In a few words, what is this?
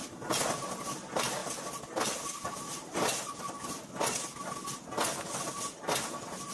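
forging hammer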